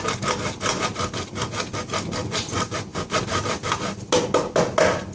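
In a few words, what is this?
cheese grater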